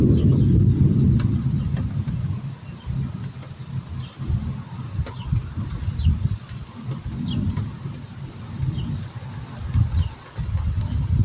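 Distant thunder rumbling low, loudest at the start and dying away over the first few seconds into an uneven low murmur, with faint high bird chirps over it.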